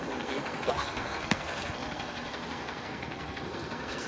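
Fire truck engine idling steadily, with faint voices in the background and a sharp click about one and a half seconds in.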